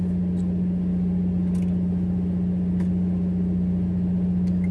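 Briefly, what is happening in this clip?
Fishing boat's engine running with a steady, loud low drone.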